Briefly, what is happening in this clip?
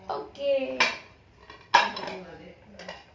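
China plates and bowls clinking against each other as they are stacked, a few sharp clinks with short ringing.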